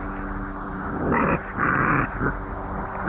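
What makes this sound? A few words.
puppy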